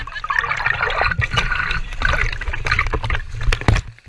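Lake water splashing and sloshing right against a GoPro camera held at the surface, with many sharp clicks and pops of water striking the housing; it dies down near the end.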